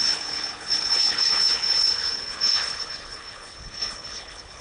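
Model EL-39 jet flying past, its engine a thin, steady high whine that sinks slightly in pitch and fades as it moves away.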